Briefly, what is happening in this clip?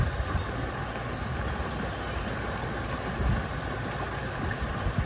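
Creek water running over a shallow rocky riffle: a steady rush of flowing water.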